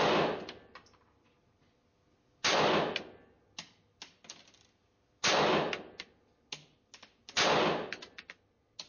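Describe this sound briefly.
Pistol shots fired one at a time, about nine, each with a ringing echo.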